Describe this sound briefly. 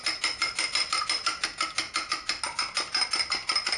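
A fork beating an egg in a small glass.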